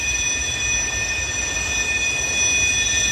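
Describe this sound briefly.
Freight train of autorack cars rolling past, its steel wheels squealing on the rails in several steady high tones over a low rumble.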